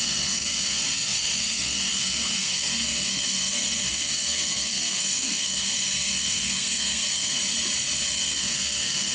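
Tap water running steadily into a sink basin and splashing toward the drain.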